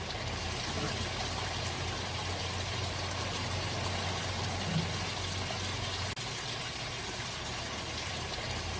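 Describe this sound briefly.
Backyard pond waterfall: water spilling steadily over a rock ledge and splashing into the pond, a continuous chuckling trickle, with a low steady rumble underneath.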